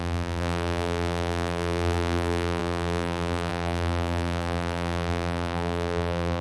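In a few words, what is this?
stream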